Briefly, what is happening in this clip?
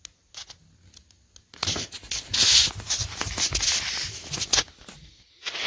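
Handling noise as die-cast model cranes are moved on a table and the camera is carried.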